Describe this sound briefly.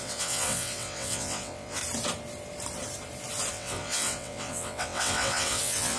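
A wire whisk stirring a flour and semolina batter mix in a stainless steel bowl.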